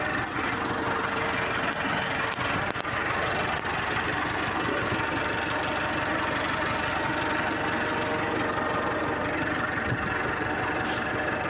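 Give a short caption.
Massey Ferguson 385 tractor's four-cylinder diesel engine running steadily, heard close up from the driver's seat.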